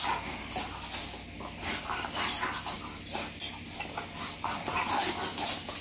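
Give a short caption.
A German Shepherd and a kitten play-fighting on a hardwood floor: scattered, irregular taps and scuffles of paws and claws on the boards, with soft sounds from the dog.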